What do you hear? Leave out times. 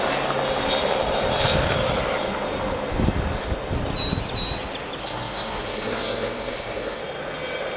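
Low-flying spray aircraft passing over for gypsy moth spraying.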